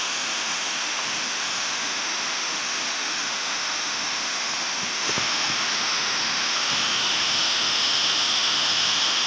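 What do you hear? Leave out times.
Steady rush of a rain-swollen waterfall pouring down a rock cliff.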